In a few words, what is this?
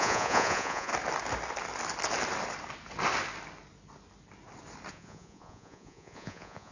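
plastic bag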